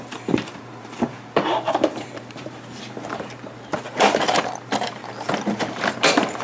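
Hard plastic toys on an Evenflo ExerSaucer Mega Splash activity center clacking and rattling as they are grabbed and knocked: irregular clicks and knocks, the loudest about four seconds in and again about six seconds in.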